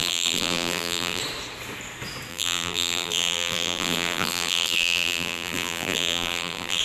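Basketball sneakers squeaking and footfalls on the court as several players run and side-shuffle through a drill. The squeaks come as short, high chirps at irregular moments throughout.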